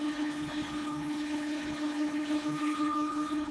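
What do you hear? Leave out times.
CNC wood router spindle running with a steady whine while routing grooves into a wood board.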